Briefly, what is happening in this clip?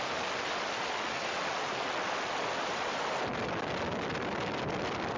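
Steady rush of wind over a camera microphone mounted on a moving car's bonnet, mixed with tyre and road noise.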